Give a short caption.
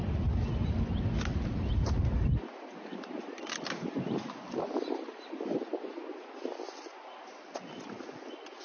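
Long-handled loppers cutting through woody hydrangea canes, a string of sharp clicks scattered through the stretch. Wind rumbles on the microphone at times.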